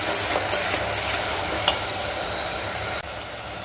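Chopped onions and ginger-garlic paste sizzling in oil in a clay pot, with a wooden spatula stirring and scraping against the clay in a few sharp clicks; the stirring stops and the sizzle quietens near the end. A low steady hum runs underneath.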